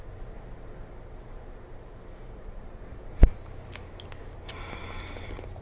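A cream container being opened and handled: one sharp click about three seconds in, then a few lighter clicks, over a low steady hum.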